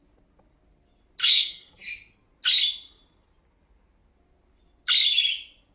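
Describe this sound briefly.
Budgerigars calling.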